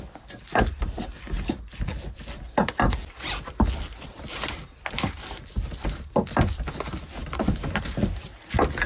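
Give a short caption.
Irregular knocks, clicks and scraping of things being handled on wooden surfaces.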